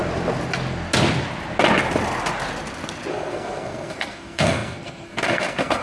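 Skateboard hitting concrete: two heavy slams about half a second in, another past the middle, then a quick run of clattering knocks near the end as the board comes down and bounces away after a bail.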